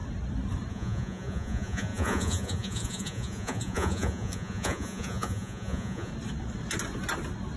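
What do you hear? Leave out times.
Clunks and clicks of a steel Snap-on tool box being handled, its drawers and lower cabinet door worked: about six sharp knocks.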